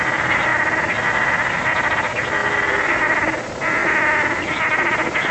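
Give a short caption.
Steady forest chorus of small calling animals, a dense high pulsing drone, with a few faint short low whistled notes.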